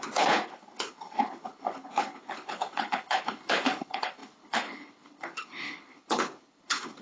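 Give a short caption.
Irregular clicks and knocks of metal parts inside an Apple Mac Pro case being handled and seated, with a screwdriver working screws as the memory cage is fixed down. A few knocks stand out louder among the lighter clicks.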